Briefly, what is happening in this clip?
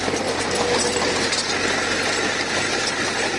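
Komatsu crawler bulldozer's diesel engine running steadily under a constant mechanical clatter, with a thin wavering whine that comes and goes.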